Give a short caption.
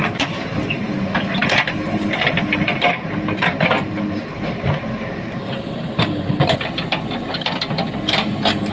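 JCB 3DX backhoe loader's diesel engine running steadily under load, with frequent sharp cracks and rattles as it pulls and breaks down a clump of thorny bamboo.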